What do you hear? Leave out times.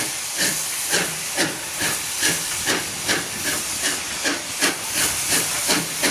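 LNWR Class G2 'Super D' 0-8-0 steam locomotive getting its train under way.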